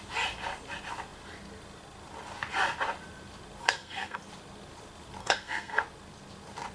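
Kitchen knife chopping canned pineapple rings on a wooden cutting board: quick taps and scrapes of the blade against the board, in about five short bursts with brief pauses between.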